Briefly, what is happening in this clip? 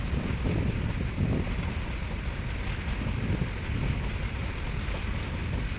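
Freight train of covered goods wagons rolling past on steel rails.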